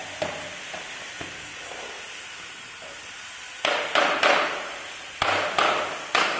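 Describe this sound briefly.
Hammer knocking on a tapping block against floor planks to close up their joints, in short runs of quick sharp knocks with pauses between.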